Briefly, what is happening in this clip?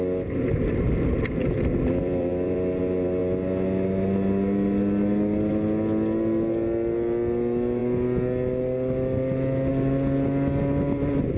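Mazda RX-7 FC's 13B rotary engine at full throttle, heard from inside the race car's cockpit.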